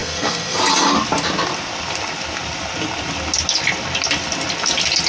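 Rava-maida appam batter deep-frying in hot oil in a metal kadai: steady sizzling and bubbling, with a louder burst about a second in and sharp crackles near the end.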